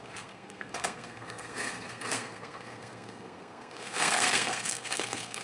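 Dry leaves and pine needles rustling, with scattered light clicks of the wire live trap being handled; a louder rustle comes about four seconds in, followed by a quick run of sharp metallic clicks and rattles from the trap.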